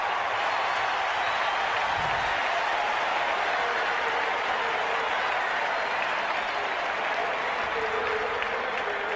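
Large stadium crowd cheering and applauding steadily, easing slightly near the end: the home crowd's reaction to a long completed pass.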